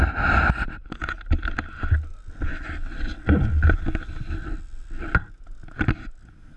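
Wind buffeting the microphone and choppy waves slapping against a small boat's hull, in uneven gusts of low rumble. A steady thin high whine runs underneath, with a few sharp knocks against the boat near the end.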